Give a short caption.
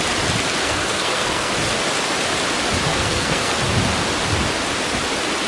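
Steady rushing of a mountain stream's rapids.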